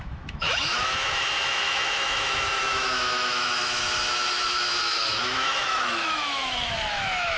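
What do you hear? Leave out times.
Milwaukee M18 cordless angle grinder with a cut-off disc cutting through a hydraulic hose.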